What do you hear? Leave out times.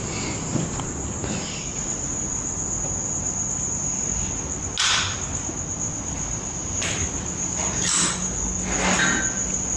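Crickets chirring in a steady high trill, with scattered short knocks and footfalls on debris.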